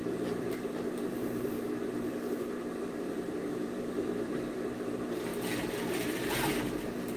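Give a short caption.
Sewing machine stitching a long seam at a steady speed, an even, unbroken running hum.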